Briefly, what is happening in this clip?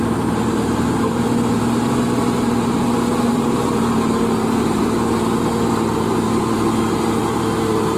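UD Quester truck's GH8E diesel engine running under load as the loaded truck drives past.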